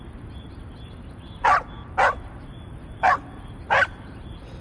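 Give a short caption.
A dog barking in short, sharp barks.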